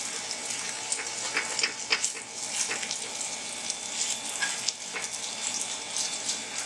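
Grated kohlrabi and egg mixture frying in butter and olive oil in a skillet: a steady sizzle, the sign that the oil is hot enough, with crackles and light scrapes of a metal spoon pressing the mixture into an even cake.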